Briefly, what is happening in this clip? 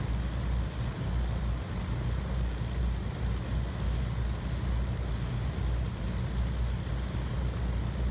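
Avro Lancaster's four Rolls-Royce Merlin V12 piston engines running steadily at idle with the aircraft standing still, a deep, even propeller drone.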